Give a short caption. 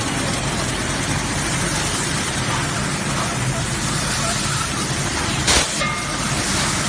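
Steady mechanical din of a running chocolate packing line and its factory hall: a low hum under an even clatter-and-hiss of the conveyors and wrapping mechanism.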